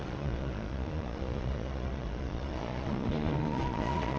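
NYC subway refuse train rolling slowly through a station with a steady low rumble. About three seconds in, as an R42 car draws alongside, the rumble grows louder and a thin, steady wheel or brake squeal joins it.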